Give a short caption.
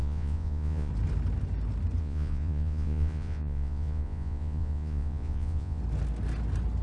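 Motorhome driving on a dirt road, heard from inside the cab: a steady low rumble of engine and tyres, with a few faint knocks and rattles.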